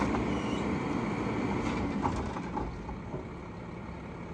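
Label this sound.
garbage truck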